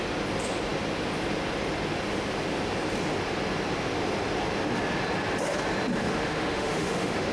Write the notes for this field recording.
Terrace for smoker inside the new T1 terminal.